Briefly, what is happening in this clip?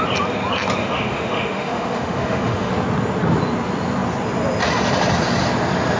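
Outdoor ambience with insects.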